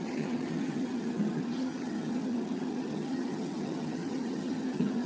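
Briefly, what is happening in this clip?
Diesel passenger train's engine running, a steady low hum that wavers slightly in pitch.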